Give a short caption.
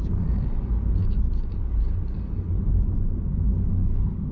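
Car cabin noise while driving: a steady low rumble of engine and tyres on the road.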